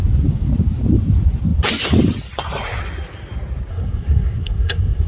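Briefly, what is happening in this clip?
A suppressed 6.5 Creedmoor bolt-action rifle, fitted with a Wildcat Predator 8 moderator, fires a single shot.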